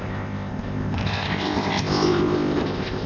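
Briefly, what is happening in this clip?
Dirt bike engine revving up and dropping back again and again as the rider works the throttle through the gears, heard from on the bike, over steady wind and riding noise.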